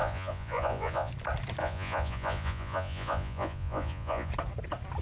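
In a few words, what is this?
puppy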